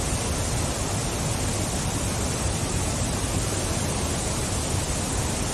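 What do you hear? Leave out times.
Steady, even rushing noise with no separate events and no change in level.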